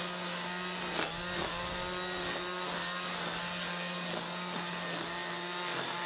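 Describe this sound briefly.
Milwaukee M18 cordless string trimmer running at speed, its line cutting grass. It is a steady electric hum over a hiss.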